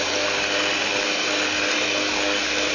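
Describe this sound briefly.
Electric mixer motor running steadily with an even whine, beating a cake batter of eggs, oil, milk and sugar while the sugar dissolves.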